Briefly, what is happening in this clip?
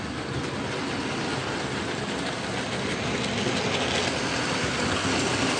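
Model trains running on the layout.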